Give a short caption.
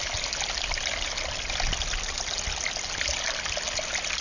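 Steady rain, an even hiss of many drops with a few louder swells.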